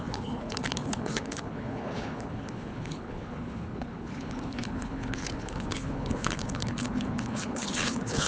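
Diner room sound: scattered sharp clinks and knocks of dishes and utensils over a low background murmur, with a brief hiss about seven and a half seconds in.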